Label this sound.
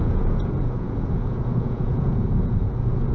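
car engine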